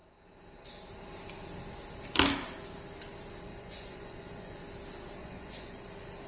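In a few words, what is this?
hiss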